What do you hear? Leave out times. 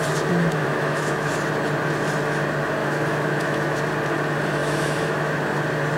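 Steady machine hum with several held tones, over which come faint, scattered papery ticks and rustles as folded paper triangles of a 3D origami model are pressed and adjusted by hand.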